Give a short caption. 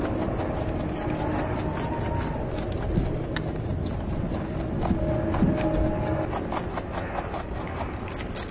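Rabbit chewing shredded cabbage leaves: a fast, faint run of crisp crunching clicks that goes on without a break.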